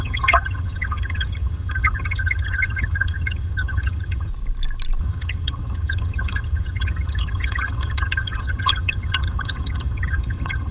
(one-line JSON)
{"title": "Ąžuolija, Lithuania, underwater", "date": "2022-03-26 13:10:00", "description": "Hydrophone in the river", "latitude": "55.46", "longitude": "25.58", "altitude": "119", "timezone": "Europe/Vilnius"}